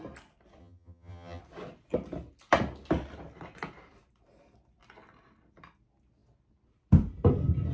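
Close-up eating and table-handling noises: scattered sharp clicks and knocks, then a louder run of knocking and rustling about seven seconds in.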